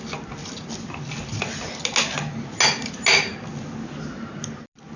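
Fingers crumbling and mashing a block of paneer in a stainless-steel bowl: faint squishing with three sharp clicks against the metal in the middle, the last the loudest, over a faint low hum.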